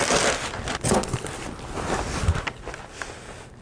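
Green tissue paper rustling and crinkling as a boxed gift is pulled out of a cardboard box, with one sharp knock about a second in; the rustling dies down toward the end.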